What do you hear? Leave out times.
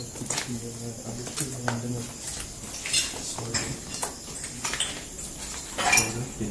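Handling and footstep noise from people moving through an empty building: scattered light clicks and knocks.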